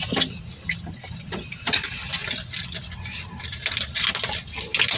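Aluminium foil wrapper being unfolded by hand from a taco: soft, irregular crinkles and clicks.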